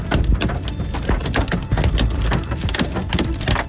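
Hailstones pelting a moving vehicle in many irregular clicks and knocks, over the low rumble of the car driving on a hail-covered road.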